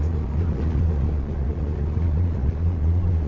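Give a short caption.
Hino AK3HR Ranger bus's diesel engine running on the road: a loud, low drone with road noise.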